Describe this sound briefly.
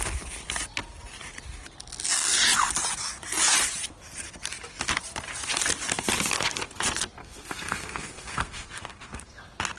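Knife blade slicing through a sheet of slightly damp lined notebook paper.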